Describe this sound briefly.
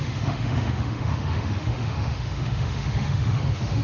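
Vintage electric tram rolling slowly along its track, its motors giving a steady low hum.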